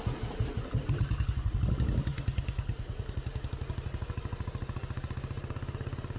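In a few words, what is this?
vehicle engine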